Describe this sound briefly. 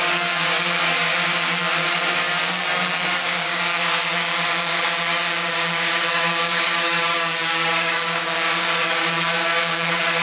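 Steady buzzing hum of a camera drone's electric motors and propellers, holding one pitch with many overtones and a layer of hiss.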